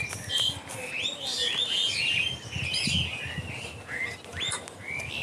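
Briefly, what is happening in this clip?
Several birds chirping together: many short, high chirps and quick rising notes overlapping one another.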